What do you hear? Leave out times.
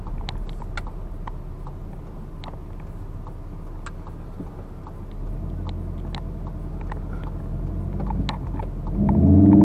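Car cabin noise while driving.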